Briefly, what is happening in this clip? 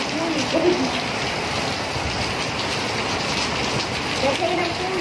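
Heavy rain falling steadily onto wet paving, a dense, even hiss with no let-up.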